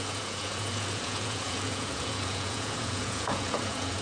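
A potato and cauliflower curry sizzling gently in oil in a frying pan on a gas hob while a wooden spoon stirs it. Two light knocks of the spoon against the pan come near the end.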